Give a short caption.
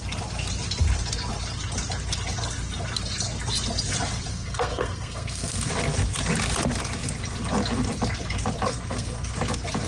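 Scattered light clicks and knocks of hand tools and metal parts being handled down in an engine bay during spark plug removal, over a steady low hum.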